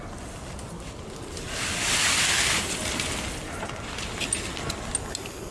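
Tarp fabric rustling in one loud swish, about one and a half seconds in, as it is lifted on its pole, followed by a few faint ticks and crackles.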